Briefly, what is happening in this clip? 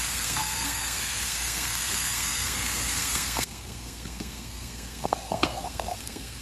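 Chicken, peppers and onions sizzling on a large round griddle: a steady frying hiss.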